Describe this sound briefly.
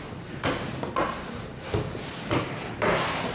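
Metal rolling pin rolling yeast dough out on a floured wooden board: soft rolling with irregular short knocks, about ten, as the pin is pressed, lifted and set down again.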